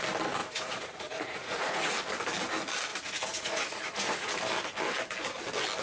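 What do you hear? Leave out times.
Inflated latex modelling balloons squeaking and rubbing as they are handled and a headband is pushed in between two balloon bubbles: a dense run of irregular rubbery squeaks and scrapes.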